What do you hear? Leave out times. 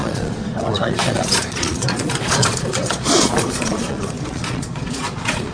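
Hand tools and small electrical parts clicking and clattering on a worktable as they are handled quickly.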